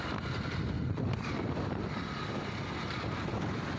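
Wind rushing over the microphone on a moving two-wheeler, with its engine running steadily underneath.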